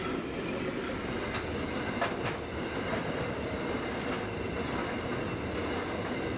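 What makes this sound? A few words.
freight train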